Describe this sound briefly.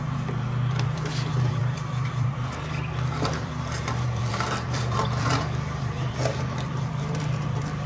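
Scattered light clicks and knocks of the VW mechatronic unit being handled and worked into the transmission housing, over a steady low hum.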